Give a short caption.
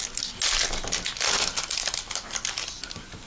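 Foil wrappers of 2019 Panini Illusions football card packs crinkling and being torn open by hand, with cards being handled.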